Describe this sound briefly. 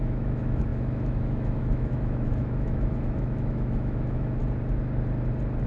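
Stock 2020 Harley-Davidson Low Rider S with its Milwaukee-Eight 114 V-twin running at a steady cruise on the stock exhaust, with road noise.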